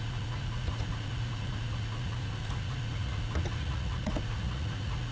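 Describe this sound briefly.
Computer mouse and keyboard clicks over a steady low hum and hiss.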